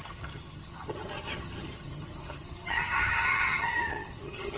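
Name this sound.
rooster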